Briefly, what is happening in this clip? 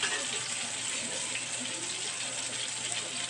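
Beef steaks and onion rings sizzling in a cast-iron skillet with a steady crackling hiss.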